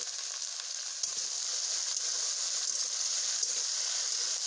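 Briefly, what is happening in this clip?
Chopped okra sizzling steadily as it fries in oil in a metal kadhai, stirred with a metal spatula that gives a few light clicks against the pan.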